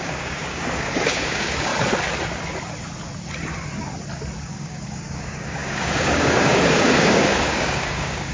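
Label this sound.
sea waves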